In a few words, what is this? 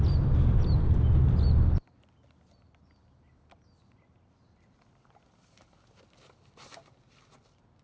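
outdoor ambience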